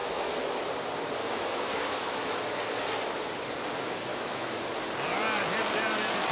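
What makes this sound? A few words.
race car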